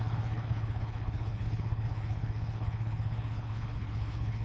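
Yamaha R15 V3's 155 cc single-cylinder engine idling steadily with an even low pulse.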